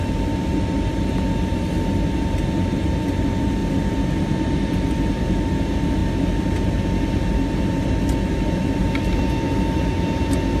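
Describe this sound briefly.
Jet airliner cabin noise during the climb after takeoff: a steady low rumble of the engines with a constant whine above it.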